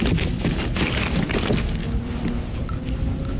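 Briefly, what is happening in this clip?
Close handling noise as a tautog is unhooked in a lap: rain gear and a burlap rag rustling and crinkling.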